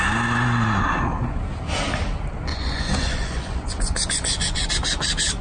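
A person briefly hums or groans with a breathy exhale, breathes out again, then a quick run of light clicks follows near the end.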